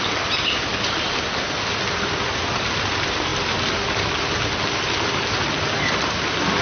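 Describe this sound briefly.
Heavy rain falling steadily.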